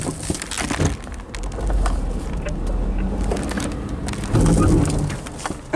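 Car cabin noise as the car brakes hard with its hood blown open against the windshield: sharp knocks at the start and about a second in, then a low road rumble, and a louder burst near the five-second mark.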